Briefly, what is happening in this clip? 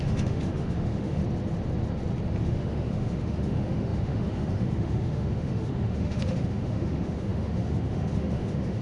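Steady low rumble of engine and tyre noise inside a vehicle's cabin, cruising at highway speed on an expressway.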